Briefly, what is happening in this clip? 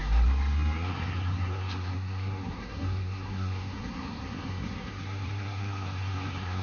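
Heavy diesel earthmoving machines, a wheel loader and dump truck, running and working, with a few brief whines that rise and fall.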